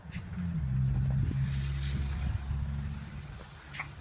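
Car engine and road noise heard inside the moving car's cabin: a low steady hum, with a brief rush of hiss about two seconds in.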